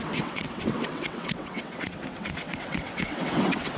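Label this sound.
fish scaling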